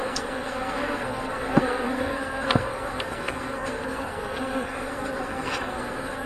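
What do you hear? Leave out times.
Honey bees buzzing steadily around an open hive as frames are lifted out, a low even hum.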